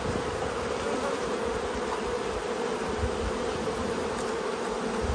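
Honeybees buzzing in a steady hum over an open Langstroth hive.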